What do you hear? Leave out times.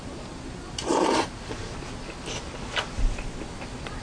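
Instant cup noodles slurped off chopsticks.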